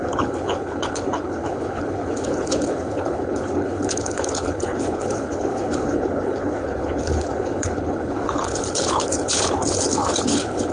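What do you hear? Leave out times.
A person biting and chewing lumps of chalk close to the microphone: irregular crunches and clicks over a steady hiss.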